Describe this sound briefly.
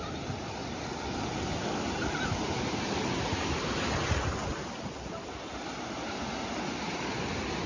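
Small surf waves breaking and washing through shallow water.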